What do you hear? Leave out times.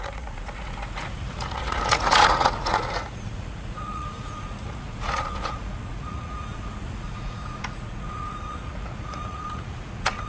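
Garbage truck sounds.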